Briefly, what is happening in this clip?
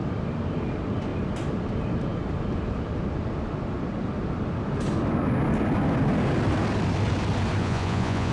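Shinkansen bullet trains, E5 series among them, passing at high speed.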